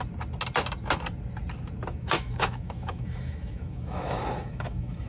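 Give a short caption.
Plastic snap clips of a Dell laptop's bottom case cracking loose as it is pried open with a pry tool: sharp, irregular clicks and snaps.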